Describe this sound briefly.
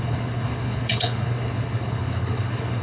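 Clicking at a computer.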